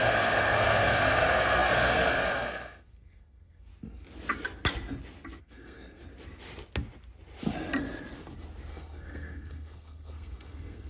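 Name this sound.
heat gun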